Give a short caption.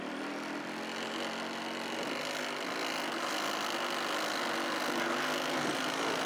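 Engine of a moving vehicle running as it drives along a road, with steady road and wind noise.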